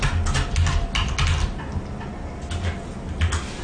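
Typing on a computer keyboard: a quick run of key clicks over the first two seconds, then a few scattered clicks.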